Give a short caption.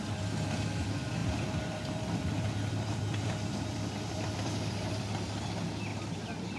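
A steady low engine-like hum with a faint haze of background noise over it.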